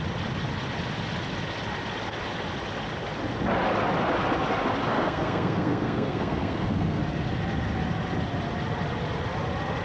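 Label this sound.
river water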